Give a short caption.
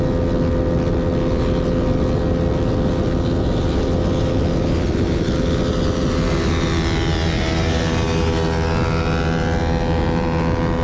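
Motorcycle engine running steadily at cruising speed.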